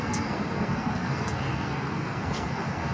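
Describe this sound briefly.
Steady low rumbling outdoor noise with no clear rhythm, and a few faint high chirps.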